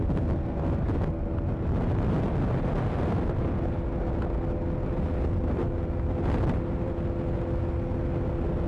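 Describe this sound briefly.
Bajaj Pulsar 200NS single-cylinder engine running at a steady cruise, its note stepping to a new pitch a few times, under heavy wind rumble on the microphone.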